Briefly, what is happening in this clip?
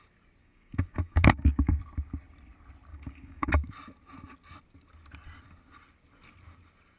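Close, sharp knocks and rattles on or right next to a goalie's helmet-mounted camera.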